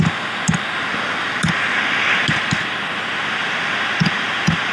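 Keystrokes on a computer keyboard, about eight faint, sharp clicks at an uneven pace as a number is typed in, over a low hiss.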